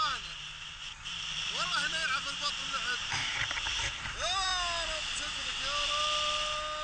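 A man's voice calling out in several drawn-out vocal sounds, rising and falling in pitch, the last one held steady for over a second near the end, over steady wind rushing across the microphone in flight.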